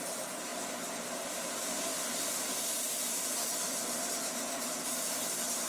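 Steady frying hiss of a flour-and-margarine roux cooking in a hot pan as it is stirred with a whisk, slightly louder about three seconds in.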